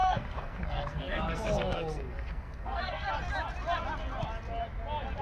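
Footballers shouting and calling to one another during play, several voices overlapping, with some long drawn-out calls, over a steady low background rumble.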